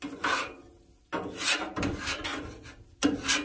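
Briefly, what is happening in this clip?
Stainless steel griddle scraper dragged across a flat steel griddle top in repeated scraping strokes of uneven length, with short pauses between. It is clearing warm bacon grease off the griddle.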